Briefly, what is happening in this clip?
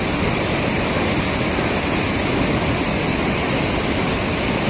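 Steady rush of fast-flowing mountain stream water, an even roar that holds at one level throughout.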